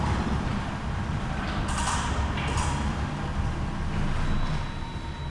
Sound effects > Other
EvocativeAudio, Garage Door Opening, Creaking, Metal Clanging
Recording a steel sectional garage door, squeaking and clanging of the nylon rollers, running in the steel tracks. Electrical garage door motor running. Microphones are 1 meter away. Zoom H6E used for recording and Rode N5 Microphones used in a ORTF set up.
Close, Closing, Creaking, Door, ElectricMotor, Foley, GarageDoor, Mechanical, Opening